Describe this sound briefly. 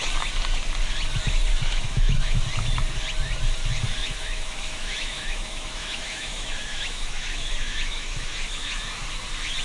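Outdoor ambience under shrine trees: a steady scatter of short, high chirps from small animals.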